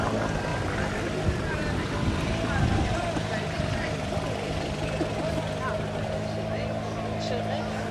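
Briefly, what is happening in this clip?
A motor running steadily throughout, with indistinct voices over it.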